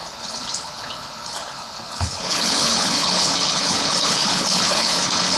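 Bathroom sink tap running while a mouth guard is washed under it. The water gets louder about two and a half seconds in, just after a soft knock.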